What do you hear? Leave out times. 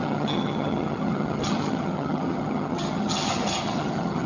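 Street traffic ambience: a steady hum of road noise.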